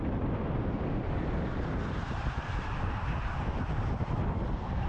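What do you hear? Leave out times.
Go-kart at speed heard from onboard, a steady rush of wind on the microphone over the kart running.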